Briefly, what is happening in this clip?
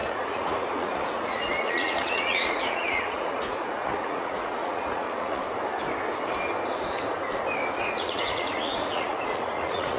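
Steady rushing of the Iller river running high in flood.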